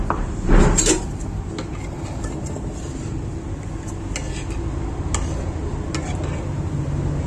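A metal ladle stirring thin curry in a metal cooking pot, clinking and scraping against the pot's sides, with a louder clatter of clinks about half a second in and scattered single clinks after.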